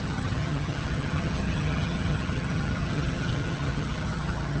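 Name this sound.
outdoor ambience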